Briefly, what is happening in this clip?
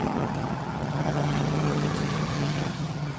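Custom Honda Hornet 250's four-cylinder engine running at idle through an aftermarket exhaust.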